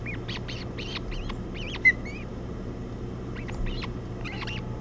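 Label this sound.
osprey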